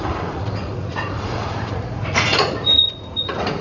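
Cybex plate-loaded hack squat machine's carriage sliding on its rails with creaks, two short bursts of movement noise in the second half and a brief high squeak between them, over a steady low hum.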